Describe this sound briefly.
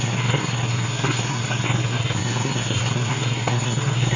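Motorcycle engine of a Philippine tricycle (a motorcycle with a sidecar) running with a steady, low drone while riding along a street.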